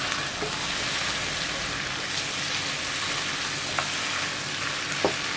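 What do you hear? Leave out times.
Chicken and soaked sea cucumber pieces sizzling in hot oil in a nonstick wok while being stirred with a slotted spatula: a steady frying hiss.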